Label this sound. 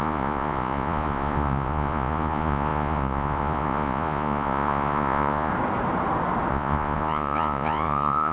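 siren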